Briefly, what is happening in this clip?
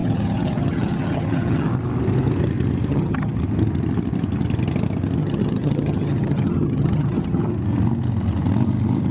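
Motorcycle engines running as cruiser motorbikes pull away one after another, a steady low rumble throughout.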